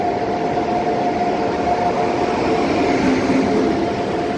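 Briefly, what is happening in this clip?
Express train pulling into a station, its locomotive and passenger coaches rolling slowly past along the platform.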